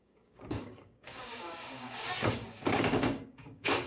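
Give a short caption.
Blower-motor assembly of a Frigidaire FFMV1645TH microwave being turned and pushed into place by hand.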